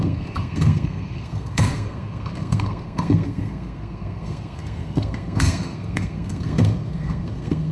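Scattered plastic clicks and knocks as a round LED concealed light is pressed and worked into its concealed box, its spring clips seating. The two loudest clicks come about one and a half and five and a half seconds in.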